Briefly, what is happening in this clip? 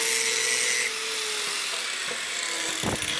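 Handheld angle grinder grinding a leaf-spring steel knife blade: the hiss of the disc on steel over the motor's whine, which sags in pitch each time the disc is pressed into the work and climbs back when it is eased off.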